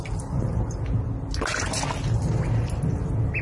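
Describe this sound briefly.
Water splashing and sloshing in a plastic tub as a duckling paddles and flaps in it, in irregular bursts.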